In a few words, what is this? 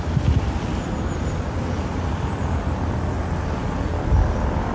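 outdoor ambience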